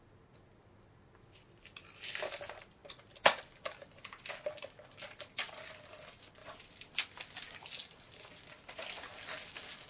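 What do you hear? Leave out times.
Thin plastic film wrapper of an instant cup noodle tub tearing and crinkling as it is stripped off and crumpled, with sharp crackles.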